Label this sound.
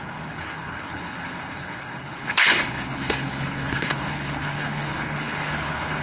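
baseball bat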